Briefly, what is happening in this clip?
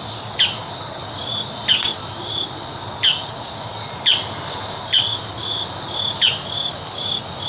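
Bull-headed shrike giving its high-pitched takanaki territorial call.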